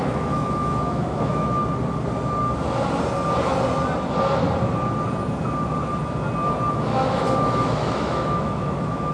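Construction-site machinery running with a steady rumble, under a high warning-alarm tone held through most of it. The hiss rises briefly twice.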